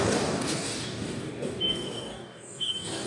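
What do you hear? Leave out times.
Boxing gloves thudding and sneakers squeaking on a gym floor as many pairs of boxers spar at once in a large hall.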